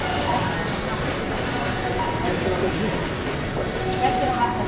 Perugia, Italy - inside the supermarket